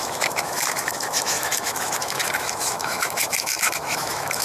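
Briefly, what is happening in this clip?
Gerber knife blade scraping and shaving bark off a birch log.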